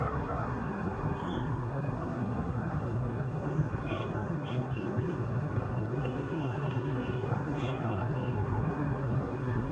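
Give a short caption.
Dense street traffic of motorbikes and a bus, heard from among the moving traffic: a steady engine and road rumble with wind.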